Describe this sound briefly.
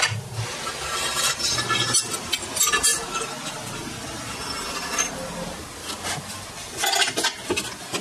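Scraping and clicks of hand tools on a mild steel knife blank.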